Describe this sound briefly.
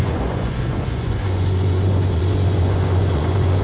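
Engine of a moving road vehicle running steadily at cruising speed, with a steady low hum and road noise.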